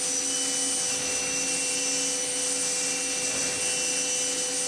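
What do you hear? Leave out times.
Okuma MB-5000HII horizontal machining center running a tool against a metal block: a loud, steady spindle whine and hiss.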